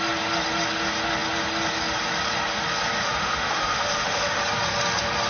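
Cordless drill running steadily under load as a cobalt bit bores a small pilot hole through the steel of an old table saw blade, the bit lubricated. A steady whine made of several fixed tones, the lowest of which drops away about one and a half seconds in.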